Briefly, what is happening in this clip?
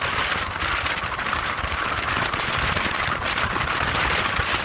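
Motorcycle riding at a steady road speed: a constant rush of wind noise over the engine and tyre rumble.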